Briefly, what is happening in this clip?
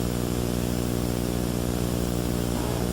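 Low, steady electrical hum with a buzz of evenly spaced overtones and faint hiss: the mains-hum noise floor of an old VHS tape transfer.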